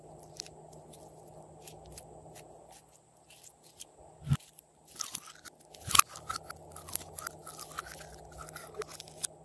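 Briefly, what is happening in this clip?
Hands squeezing and stretching a lump of clear red jelly slime.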